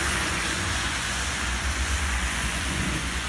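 Heavy thunderstorm rain pouring steadily, with a low rumble of thunder that swells about one and a half seconds in.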